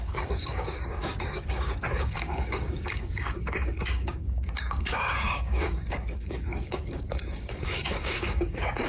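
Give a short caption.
Close-miked eating of spicy fire noodles and Yanbian-style spicy squid: wet chewing and lip smacks, with several longer noodle slurps.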